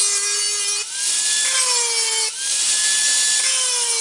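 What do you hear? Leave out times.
Angle grinder with a thin cutting disc cutting the steel of an old circular saw blade in repeated short passes. The motor's whine drops in pitch each time the disc bites into the metal, under a loud grinding hiss.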